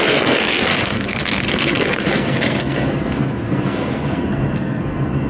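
Twig fire burning hard in a compact Firebox stove, crackling and snapping loudly for about three seconds, then settling into a quieter, steady crackle.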